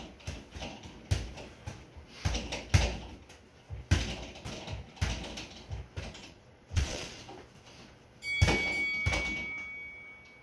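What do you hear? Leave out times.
Boxing gloves punching a sideways-hung double-end bag: quick, irregular slaps and thuds as the bag springs back and forth between strikes.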